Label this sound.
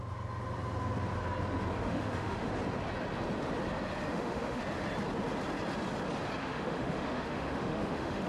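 freight train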